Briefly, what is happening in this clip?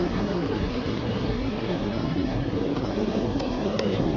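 Ocean surf breaking and washing up a sandy beach, a steady rush of waves, with wind buffeting the microphone.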